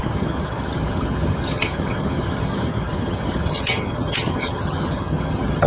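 Scissors snipping through fabric in a few separate cuts: a faint snip about two seconds in, two sharper snips close together about four seconds in, and another near the end.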